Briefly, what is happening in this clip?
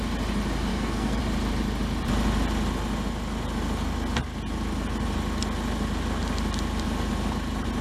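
The Jeanneau Aquila sailing yacht's engine running at a steady speed as the boat motors slowly.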